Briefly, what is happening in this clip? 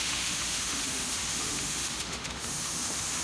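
Hand scraping and rounding over the edge of a guitar fretboard, faint small scratches over a steady background noise.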